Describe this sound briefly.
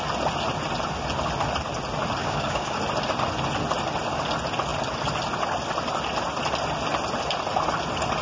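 Steady rain falling in a thunderstorm, an even hiss with scattered faint drop taps.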